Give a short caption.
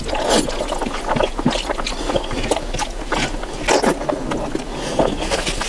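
Close-miked wet eating sounds: fingers squelching and scraping rice and curry together on a plate, and mouth-full chewing, as irregular short wet clicks and smacks.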